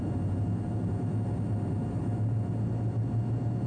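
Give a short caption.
Cabin noise of a BAe 146-100 climbing after takeoff: its Lycoming ALF502 turbofans give a loud, steady drone with a low hum and thin steady whines above it, heard inside the cabin.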